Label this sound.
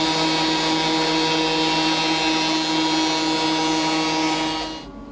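thickness planer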